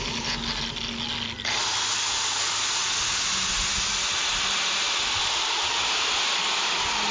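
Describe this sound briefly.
Electric angle grinder cutting through a steel roller-chain link to grind it off.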